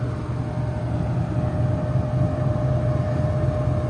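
Diesel locomotive of an approaching passenger train, its engine rumble growing slowly louder, with a steady high whine underneath.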